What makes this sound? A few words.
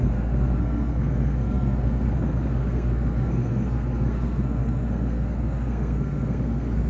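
machine hum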